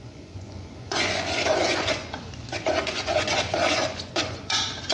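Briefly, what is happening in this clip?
Metal spoon scraping and clinking against a cooking pot while stirring, in irregular bouts, with several sharp metallic clanks.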